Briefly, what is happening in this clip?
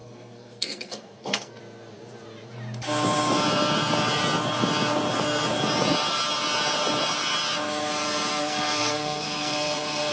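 Rubbing and scraping on a steel knife blade with a few sharp knocks.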